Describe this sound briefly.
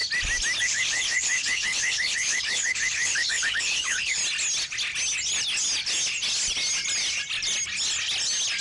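Bird-lure recording of many small songbirds chirping and twittering at once, a dense, noisy chorus of overlapping high calls.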